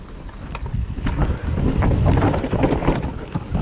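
Mountain bike riding down a rough dirt singletrack: tyre rumble and crunch on dirt with the frame and drivetrain rattling over bumps, getting louder as the bike picks up speed.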